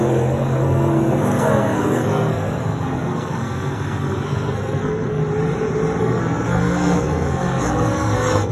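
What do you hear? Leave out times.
Street stock race car engines running laps on a dirt oval, rising and falling in pitch over and over as the cars accelerate down the straights and lift for the turns.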